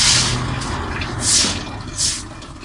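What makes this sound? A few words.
water splashing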